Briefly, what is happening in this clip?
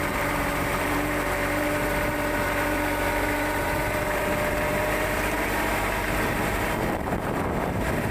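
Vehicle engine running steadily, heard from on board.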